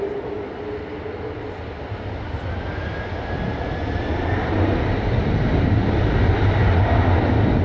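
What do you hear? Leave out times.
Boeing 747-400's four jet engines spooling up for takeoff.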